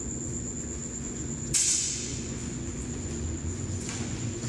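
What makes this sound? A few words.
sword clash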